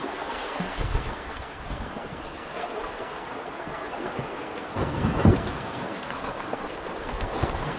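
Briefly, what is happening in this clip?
Rushing whitewater splashing around a packraft running river rapids, building in strength, with a few low thuds.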